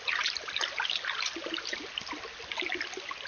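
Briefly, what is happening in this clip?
Shallow stream trickling and babbling over rocks, with a faint low wavering hum under it during the first part.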